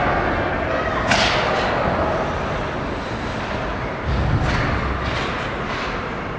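Ice hockey play: one sharp, echoing crack about a second in, then a few lighter clacks and scrapes from sticks, puck and skates, over steady rink noise.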